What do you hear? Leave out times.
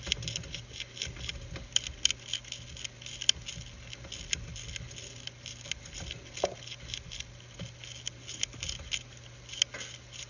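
Monarch caterpillar chewing a milkweed leaf: a faint, rapid crackle of tiny clicks, over a low steady hum.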